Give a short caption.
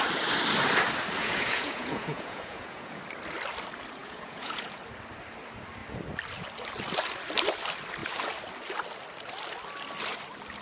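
Shallow sea surf washing in and out at the water's edge, a continuous rush of water with wind buffeting the microphone.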